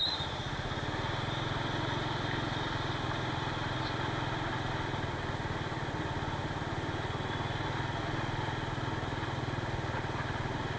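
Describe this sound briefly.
Small motor scooter engine running steadily as the scooter is ridden, a continuous low hum with road noise.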